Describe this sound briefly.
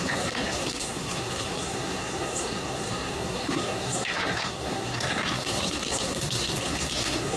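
Water from a hand pump splashing over cupped hands and onto the ground, in several short gushes and splashes.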